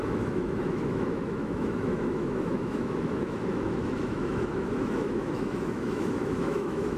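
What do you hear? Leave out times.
R32 subway train running along the station platform with a steady, loud rumble of wheels on rail.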